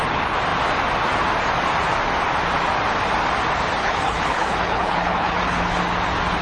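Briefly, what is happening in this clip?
Jet engines of a Boeing 787 airliner running as it taxis, a steady roar with a faint whine.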